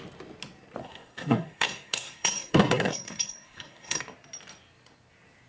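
Metal clinks and knocks of a Yamaha YZ250 two-stroke's gearbox shafts and gears being worked out of the aluminium crankcase half as one piece. A quick run of sharp metallic clinks, some ringing briefly, the loudest about two and a half seconds in.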